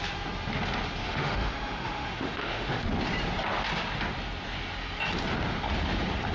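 A Faun Variopress rear-loader's bin lifter raises and tips a large four-wheeled waste container into the hopper. Sharp clanks and knocks come about two and a half to three and a half seconds in, with another cluster of clatter around six seconds, over the steady running of the truck's engine.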